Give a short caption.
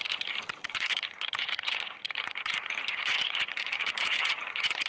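Smooth pebbles rubbed, rolled and knocked against granite rock: a dense, continuous gritty scraping and crackling, shot through with many sharp clicks of stone on stone.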